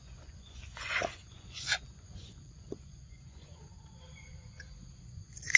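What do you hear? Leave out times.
A young monkey biting into a raw cucumber.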